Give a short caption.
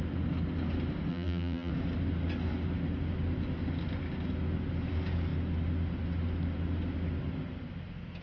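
Diesel engine of a road-train prime mover running as the truck drives slowly past hauling side-tipper trailers up a dirt bank.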